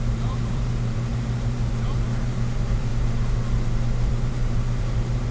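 A steady low rumble that holds even throughout, with faint voices under it.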